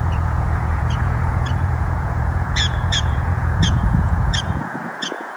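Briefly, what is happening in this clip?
Prairie dogs calling.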